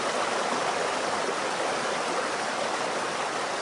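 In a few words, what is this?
stream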